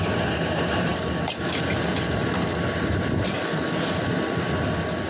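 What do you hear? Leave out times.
Workshop machinery running steadily, with scattered clicks and knocks.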